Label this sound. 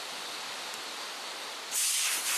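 bird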